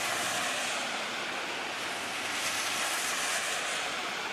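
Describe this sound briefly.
Motorcade vehicles' tyres hissing through water on a rain-soaked road as they pass one after another, in a few swells of noise.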